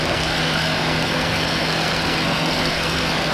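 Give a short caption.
Rare Bear's Wright R-3350 radial engine, with its four-blade propeller, running at a high power setting during a ground run, loud and steady.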